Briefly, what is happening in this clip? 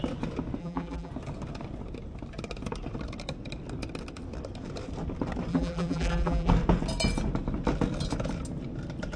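Dry dog treats rattling and clattering as they are poured from a plastic tub into a plastic funnel and clear PVC pipe, a steady patter of many small hard pieces.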